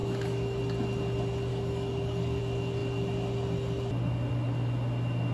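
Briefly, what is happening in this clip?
A steady low hum of commercial under-counter refrigerators.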